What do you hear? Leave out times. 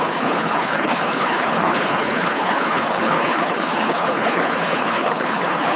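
Steady rush of airflow and jet engine noise inside a KC-135 Stratotanker in flight, with a faint steady hum under it.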